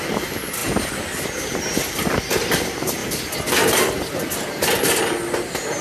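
Open-sided miniature park train riding along its track: a steady rumble and rattle of the cars with scattered knocks from the wheels and couplings.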